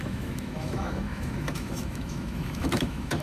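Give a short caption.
Epson L3110 inkjet printer running its head-cleaning cycle.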